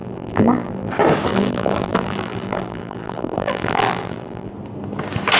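A paperback picture book being handled and its pages turned: a few scattered soft paper rustles and taps.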